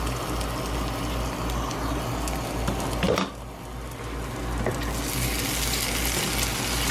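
Eggs frying in a skillet, a steady sizzle, with a sharp knock a little over three seconds in.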